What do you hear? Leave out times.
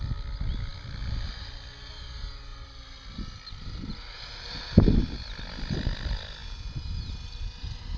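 Electric Mikado Logo 600 SE RC helicopter flying overhead, its motor and rotor whine gliding up and down in pitch as it moves around. Wind buffets the microphone with low rumbling gusts.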